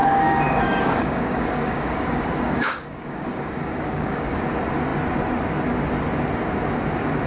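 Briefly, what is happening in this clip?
Shinkansen bullet train running, a steady rumble of wheels and motors heard from inside the carriage as it pulls out of a station.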